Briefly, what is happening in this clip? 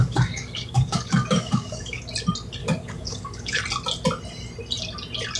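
Wire whisk stirring milk and butter in a small bowl: irregular wet splashing and clicking strokes.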